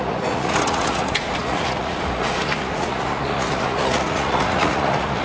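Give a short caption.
Steady rumbling noise of a metro station.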